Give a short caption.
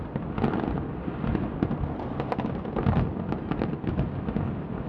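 Fireworks display going off in a dense, continuous barrage of booms and sharp cracks, one burst overlapping the next.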